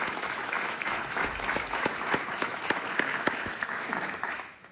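Audience applauding, a dense patter of hand claps that dies away about three-quarters of the way through, leaving the hall quiet with a faint knock or two.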